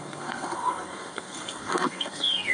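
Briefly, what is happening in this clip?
Farmyard animals calling.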